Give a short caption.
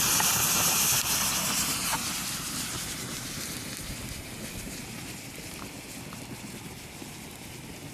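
A manganese dioxide and iron oxide thermite mix reacting to make high-carbon ferromanganese.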